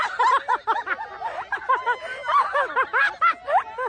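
High-pitched laughter from the onlookers, a quick run of short repeated ha-ha sounds, several a second, with a brief rising shout near the end.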